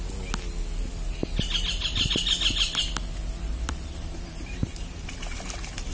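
A bird calling in a fast series of high repeated notes, starting about a second in and lasting about a second and a half, with a few sharp clicks scattered through.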